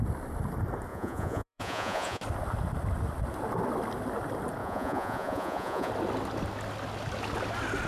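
Wind buffeting the microphone over open water; the sound cuts out briefly about two seconds in. After that, small waves lap and splash against the rocks at the water's edge, under steady wind noise.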